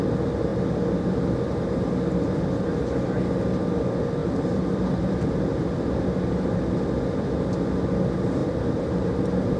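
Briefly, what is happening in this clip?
Cabin noise of an Embraer 190 taxiing, its GE CF34 turbofans at low taxi power heard from a window seat beside the wing: a steady drone with a few steady hums.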